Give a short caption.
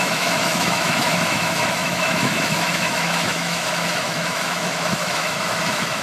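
Kubota DC70 Plus combine harvester's diesel engine and threshing machinery running steadily under load while cutting and threshing corn, a drone with higher level tones on top. It slowly gets fainter.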